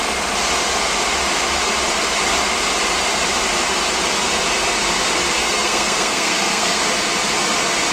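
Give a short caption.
A 10 HP three-phase Lincoln electric motor spinning up a Spencer Orgoblo steel organ blower.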